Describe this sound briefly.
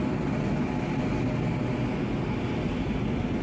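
Kolkata Metro train pulling into the station platform, a steady running noise of the train without any break or sudden change.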